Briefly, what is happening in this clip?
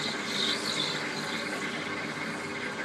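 Skylab suspended ride car travelling along its overhead rail, its drive unit running with a steady mechanical hum of several even tones.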